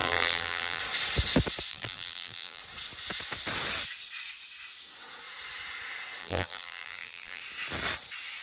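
Aerosol can of undercoating hissing steadily as it is sprayed onto a truck leaf spring, with a few short knocks in between.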